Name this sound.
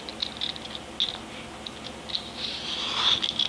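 vegetable peeler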